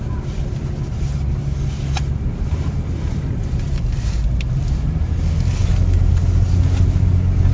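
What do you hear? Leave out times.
A 2015 Jeep Wrangler Sahara's 3.6-litre V6 running steadily as it drives, heard from inside the cabin as a low hum that swells a little now and then.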